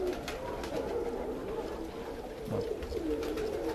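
Racing pigeons cooing in their loft, several low, wavering coos overlapping, with scattered light clicks.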